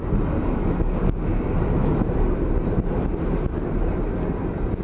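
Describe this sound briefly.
New York City subway car running, heard from inside the car: a loud, steady rumble of wheels on rail with constant rattling clatter.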